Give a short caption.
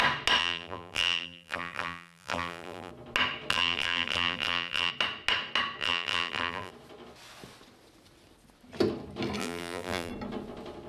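A hammer strikes a wooden block held against the Weiler LZD 220 lathe, with a metallic ring after each blow. The blows come in groups.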